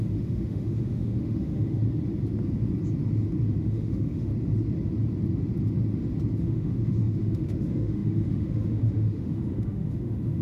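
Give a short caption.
Steady low rumble of engine and airflow inside the cabin of a Boeing 737-800 descending on approach to land.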